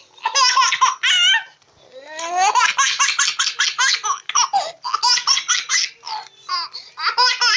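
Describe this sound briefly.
Baby laughing in long runs of quick, high-pitched laughs broken by short pauses.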